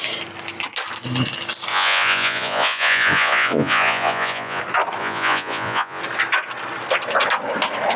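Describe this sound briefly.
Plastic window film and its peeled-off liner crinkling and rustling as a squeegee is drawn over the film on the glass, a run of small irregular crackles.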